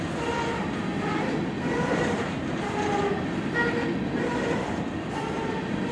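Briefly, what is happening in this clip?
Loaded or empty coal hopper cars of a BNSF freight train rolling steadily past: a continuous rumble of steel wheels on rail with rhythmic clicking over the rail joints, and short metallic squeals at several pitches from the wheels coming and going throughout.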